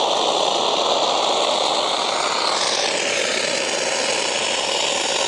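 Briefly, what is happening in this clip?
Kärcher SC 4 EasyFix steam cleaner hissing steadily as steam jets through its round bristle brush while it is scrubbed over a car door card.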